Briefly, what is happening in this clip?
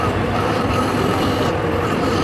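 Triangular hand file rasping steadily against a two-start thread turning in a lathe, deburring the sharp edges that thread cutting left on the crests, with the lathe running underneath.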